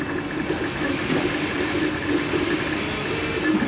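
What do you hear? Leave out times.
MakerBot 3D printer printing: its stepper motors whir in short, shifting tones as the extruder head moves back and forth, over a steady hiss.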